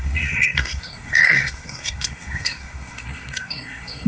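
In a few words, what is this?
crow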